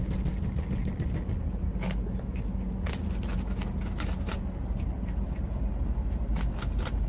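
Prairie dogs nibbling puffed rice cakes: faint, irregular, crisp crunches and crackles of the dry cake. A few sharper crunches stand out among them.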